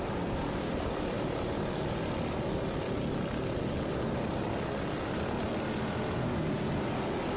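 Small engines of several racing lawn mowers running together as the pack laps the track, a steady, loud, buzzing drone.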